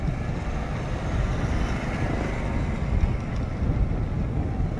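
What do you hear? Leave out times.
Steady engine and road noise from riding along a street in light motorcycle traffic, with a low rumble throughout.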